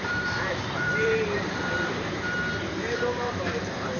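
A vehicle's reversing alarm beeping: short, single-pitched high beeps repeating at even spacing over steady street traffic noise.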